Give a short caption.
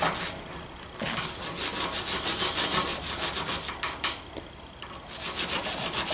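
Hand wire brush scrubbing a copper battery-cable lug in several runs of fast back-and-forth strokes, cleaning off the oxidation left by torch heating during soldering.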